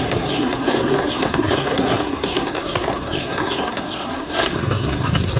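A bird calling over and over in short falling chirps, about two or three a second.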